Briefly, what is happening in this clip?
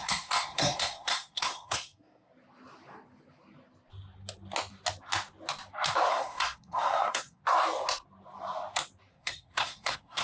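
Small neodymium magnetic balls clicking as they snap onto one another.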